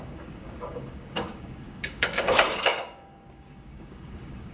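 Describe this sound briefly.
Iron weight plate being loaded onto the sleeve of a Smith machine bar: a couple of single knocks.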